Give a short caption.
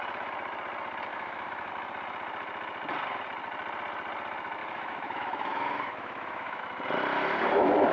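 Off-road dirt bike engine running and revving up and down, with clattering knocks now and then.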